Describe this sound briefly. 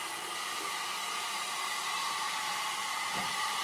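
Southern Railway U class steam locomotive No. 1638 coming in slowly, a steady hiss of steam with a whistling tone in it, growing louder as it nears, with a few faint clanks.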